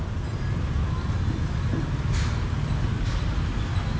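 Busy street-market background: a steady low rumble of passing traffic, with a sharp click right at the start and a brief hiss about halfway through.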